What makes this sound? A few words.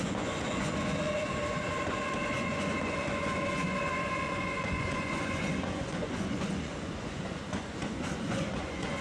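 train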